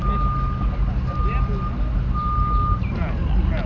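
A vehicle's reversing alarm beeping three times, about a second apart, each beep a steady tone about half a second long, over a low engine hum.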